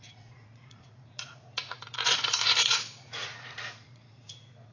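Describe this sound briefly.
Steel crankcase main bearing bolts clinking and rattling as they are handled and dropped into their holes in a Kawasaki ZX14 engine case.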